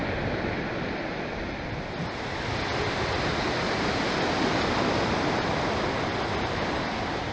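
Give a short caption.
Surf washing onto a flat sandy beach.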